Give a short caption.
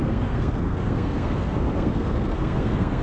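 Steady low rumble of a car being driven: engine and tyre-on-road noise, unbroken, with no sudden events.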